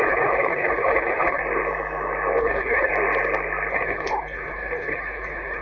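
Steady static hiss from a radio transceiver's speaker, tuned to 27.515 MHz on receive with no readable station coming through. It is a muffled hiss with faint scattered clicks, easing slightly after about four seconds.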